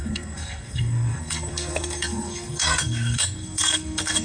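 Metal spatula scraping and clinking against a ceramic plate and a steel wok as fried beetles are pushed from the plate into the wok, with a run of sharp clinks starting about three seconds in.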